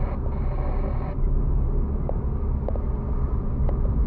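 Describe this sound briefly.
A car driving through town, heard from inside the cabin: a steady low hum of engine and tyres.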